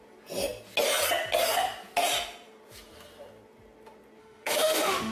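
A young man coughing hard: a run of four harsh coughs about half a second in, then one longer cough near the end. The coughing comes right after a mouthful of an extremely sour drink.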